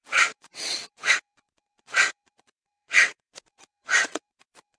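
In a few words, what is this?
breathing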